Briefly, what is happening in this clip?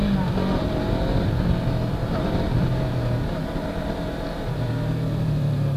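Yamaha R3's parallel-twin engine pulling away from a stop.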